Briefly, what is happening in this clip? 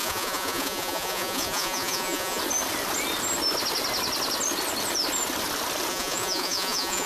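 Steady running water.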